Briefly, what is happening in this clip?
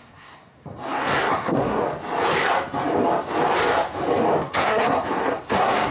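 Hand plane taking rapid, repeated strokes across a rough-sawn wooden slab, each pass a loud rasping shave of the blade through the wood.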